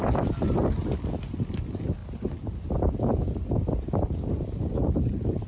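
Wind buffeting the camera microphone: a low, uneven rumble that drops away sharply at the end.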